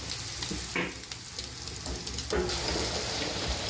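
Hot oil in a deep fat fryer sizzling steadily around breadcrumbed eggs in a wire basket, with two sharp knocks about one and two and a half seconds in. The sizzling grows brighter after the second knock.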